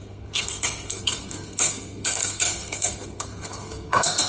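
Wire whisk tapping and scraping inside a small ceramic bowl, knocking the soaked gelatine out into a stainless steel saucepan: irregular metallic clinks, with a quick run of louder clinks near the end.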